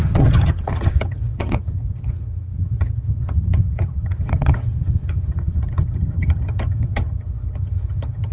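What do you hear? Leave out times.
Seat-mounting bolts being threaded in by hand at the seat rails: scattered small metallic clicks and taps.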